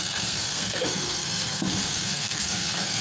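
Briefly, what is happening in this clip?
Chopped onion, green chilli and capsicum sizzling steadily in hot oil in a kadhai.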